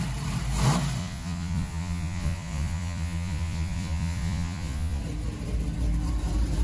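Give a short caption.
Carbureted 1969 Camaro engine, just fitted with a new FST carburetor, running steadily at idle with the hood up, in its first run to check the new carburetor for fuel leaks.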